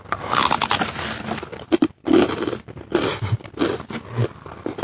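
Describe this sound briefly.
Irregular crunching and crackling close to the microphone.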